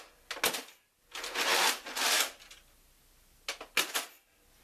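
Hard plastic of a Nerf Mega Centurion blaster being handled: rustling and rattling swells with a few sharp clicks, the longest rustle about one to two and a half seconds in and two clicks near the end.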